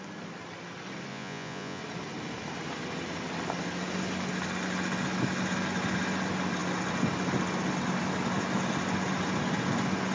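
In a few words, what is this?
car driving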